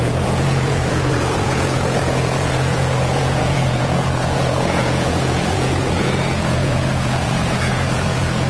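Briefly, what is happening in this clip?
Special-effects wind machine running steadily, its engine-driven fan making a loud, constant drone with a fast low pulsing as it blows the artificial snow.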